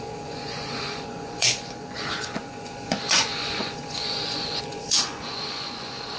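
Butane torch lighter's igniter clicking three times, a little under two seconds apart, as it is struck to light.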